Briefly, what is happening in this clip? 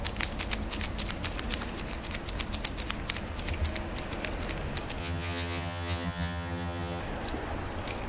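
Gloved hands rolling and pressing soft wagashi dough, making a steady stream of small sticky clicks and the rubbing of disposable gloves.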